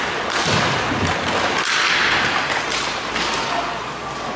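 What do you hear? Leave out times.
Inline roller hockey in play: wheeled skates rolling on the rink floor.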